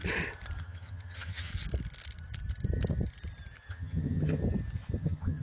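Fishing reel ticking in rapid fine clicks as a big catfish is played on the rod, with dull rumbles of handling and wind on the microphone.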